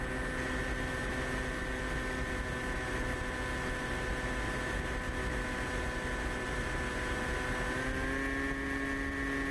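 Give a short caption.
Electric motor and propeller of a TBS Caipirinha flying wing, heard from its onboard camera, running with a steady drone over rushing wind.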